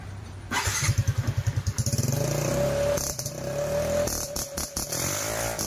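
Yamaha Mio M3 scooter's single-cylinder engine starting through an aftermarket exhaust about half a second in, firing in a quick pulsing run. It then settles into a steady idle, with a brief change in pitch near the end.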